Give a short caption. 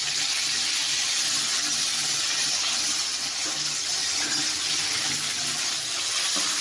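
Food sizzling steadily in hot oil in a wok, with a few light knocks of a utensil against the pan.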